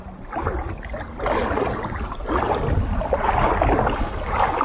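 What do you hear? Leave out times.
A person wading through shallow water.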